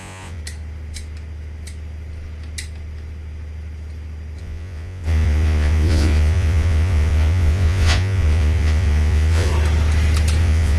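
Small scattered clicks and taps of plastic parts being handled as a new closing coil and its wiring connector are fitted into an air circuit breaker, over a steady low hum that suddenly gets louder about four and a half seconds in.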